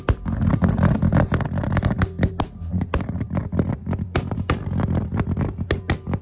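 Classic Mini estate's engine being revved hard, its exhaust popping and crackling in rapid, irregular bangs over the engine's drone.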